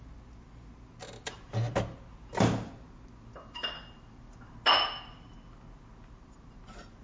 Nespresso Machine Brewing a small Expresso Coffee
Joaco CSP